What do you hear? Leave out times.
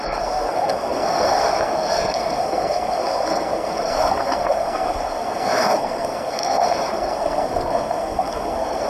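River current rushing and gurgling steadily around a wading angler's legs, with small swells.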